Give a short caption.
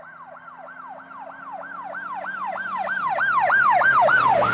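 Emergency-vehicle siren in a fast yelping cycle, with a low vehicle rumble beneath.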